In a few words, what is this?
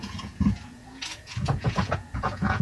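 washing machine pulsator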